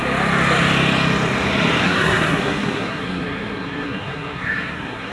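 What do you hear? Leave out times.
Street ambience heard from a moving bicycle.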